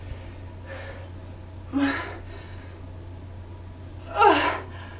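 A woman breathing hard from exertion during kettlebell lifts: a short voiced exhale about two seconds in and a louder one with a falling pitch about four and a half seconds in, over a steady low hum.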